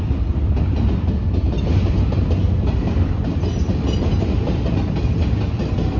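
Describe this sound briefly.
A BNSF double-stack container freight train rolling past close by: a steady rumble with the clickety-clack of steel wheels over the rail joints.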